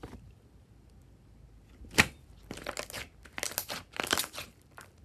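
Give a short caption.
Hands pressing and poking a thick mass of slime: many sharp pops and clicks at irregular intervals.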